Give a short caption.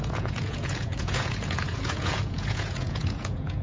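Packet of quilting gloves being crinkled and pulled open by hand.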